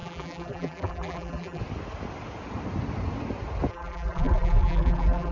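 A BART commuter train running along the track at the station, a steady rail hiss and rumble. Wind buffets the microphone from about four seconds in.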